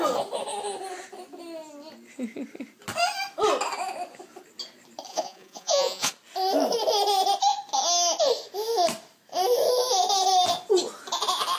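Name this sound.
baby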